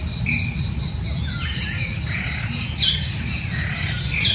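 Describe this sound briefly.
Outdoor ambience: small birds chirping in short runs of quick repeated notes over a steady high-pitched insect drone, with a constant low rumble underneath.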